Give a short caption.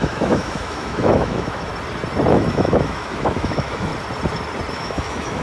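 Heavy truck engine running in deep snow, with irregular gusts of wind buffeting the microphone.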